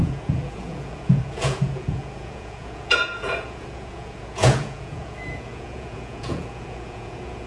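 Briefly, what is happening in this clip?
A microwave oven being used: a few low thumps, a short rattling clatter, a sharp click like its door shutting, and a brief faint beep.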